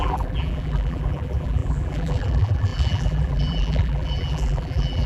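Birds chirping in short high notes, repeated most thickly from about two and a half to four and a half seconds in, over a steady low rumble.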